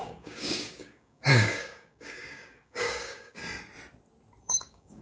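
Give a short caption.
A man breathing hard through a long set of push-ups.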